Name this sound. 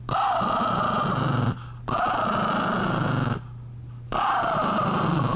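dog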